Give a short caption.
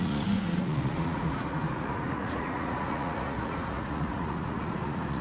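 Road traffic: vehicle engines running and passing, rising and falling in pitch.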